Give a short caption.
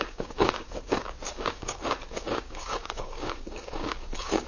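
Frost-covered ice blocks bitten and chewed close to the microphone: a dense, continuous run of crisp crunches.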